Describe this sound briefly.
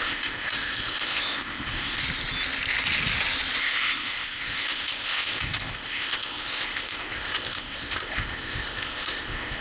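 Mountain bike riding fast over a dirt singletrack.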